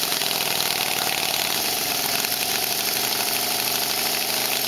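The 750cc radial engine of an early Verdel motorcycle, built from an aircraft engine, idling with a rapid, even firing beat. Its speed dips slightly and recovers partway through.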